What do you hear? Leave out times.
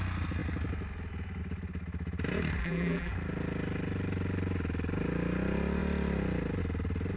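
Honda CRF450R dirt bike's single-cylinder four-stroke engine running while ridden along a trail, its pitch rising and falling as the throttle is opened and closed.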